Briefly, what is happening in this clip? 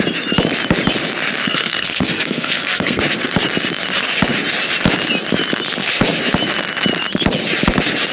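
Nico 'New York' consumer fireworks battery firing continuously: rapid shots and bursts over a dense crackle.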